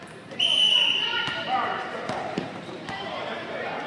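Basketball game in a gym: a high, shrill steady tone sounds for about a second near the start, then a basketball bounces on the hardwood court amid players' and spectators' voices, echoing in the large hall.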